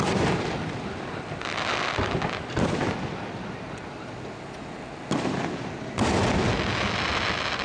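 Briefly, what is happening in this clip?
Fireworks display.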